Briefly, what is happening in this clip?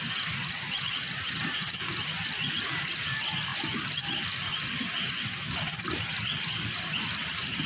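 Steady, high-pitched chorus of insects and frogs calling, with a few faint scattered knocks.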